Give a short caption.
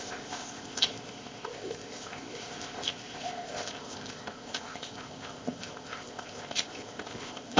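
Two people eating with their hands: quiet chewing and lip smacking.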